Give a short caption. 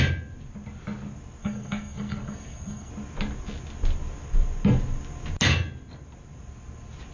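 Hand hammer striking hot steel clamped in a bench vise: irregular blows, a few loud ringing metallic strikes among lighter taps.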